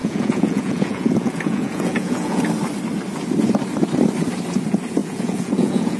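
Wind buffeting the microphone: an uneven, gusting rumble that swells and drops every second or so.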